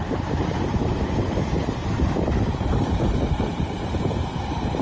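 Kubota combine harvester running under load as it cuts rice: engine and threshing machinery making a steady, dense rattling clatter.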